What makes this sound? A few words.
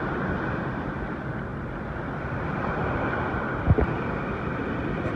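ocean waves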